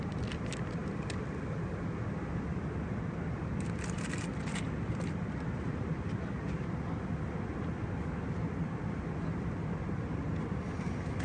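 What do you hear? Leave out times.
Steady low roar of an Airbus A319 cabin in cruise, heard from a rear economy seat, with several short spells of plastic snack-wrapper crinkling as a snack pack is opened and handled.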